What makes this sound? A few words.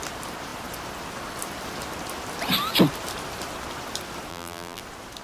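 rain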